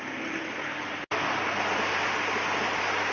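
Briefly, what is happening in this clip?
Model train cars rolling along the layout's track, a steady rush of wheel noise.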